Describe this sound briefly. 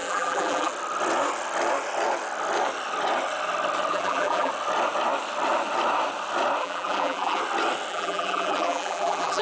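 An engine running steadily at idle.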